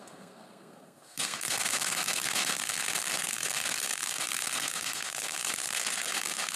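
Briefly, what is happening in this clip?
8-inch Volcano Cone firework fountain burning, starting with a softer hiss.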